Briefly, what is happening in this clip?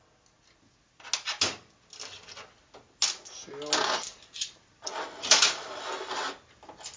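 Steel valve-train parts of a Panhead cylinder head, valves and their small hardware, clinking and clicking irregularly against each other and the workbench while being handled during assembly. Some knocks leave a short, high metallic ring.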